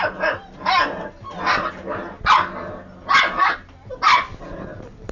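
Pharaoh Hound puppy barking: about seven short, loud barks in a row, half a second to a second apart.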